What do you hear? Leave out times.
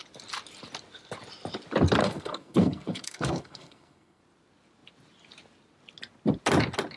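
Scattered clicks and knocks.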